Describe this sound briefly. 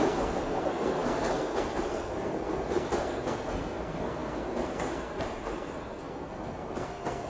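A Market-Frankford Line subway train (Kawasaki M-4 cars) pulling into an underground station.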